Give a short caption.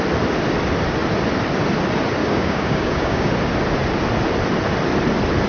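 Mountain stream water rushing over rocks: a steady, even rush of flowing water.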